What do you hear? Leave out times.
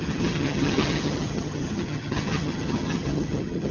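Freight train of autorack and centerbeam cars rolling past at close range: a steady rumble of steel wheels on rail, with repeated irregular clacks as the wheels pass over the track.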